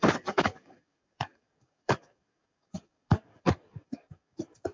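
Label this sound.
knocking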